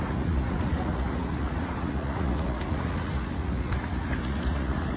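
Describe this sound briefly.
Steady low rumble of the Tajogaite volcanic eruption mixed with wind on the microphone, with a few faint cracks from the burning lava front.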